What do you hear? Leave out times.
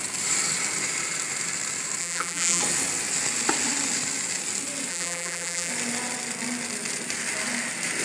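Batter sizzling steadily in the hot, oiled cups of a kuzhi paniyaram pan as spoonfuls of idli-batter mix are dropped in. A few faint clicks of the spoon against the pan are heard.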